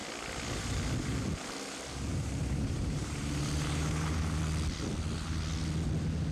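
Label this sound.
propeller aeroplane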